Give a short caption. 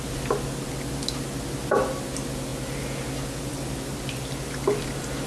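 Wooden spoon stirring cheese cubes into milk in a stainless steel pot, with a few soft wet knocks as it hits the pot.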